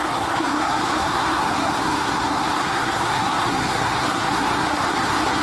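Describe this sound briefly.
Portable generator's small single-cylinder engine running steadily at constant speed.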